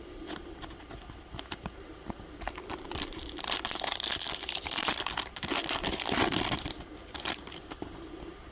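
Foil wrapper of a Topps Chrome baseball card pack being torn open and crinkled, a dense run of crackling from about two and a half seconds in to about seven, loudest near the end of it. Lighter clicks of card and wrapper handling come before and after.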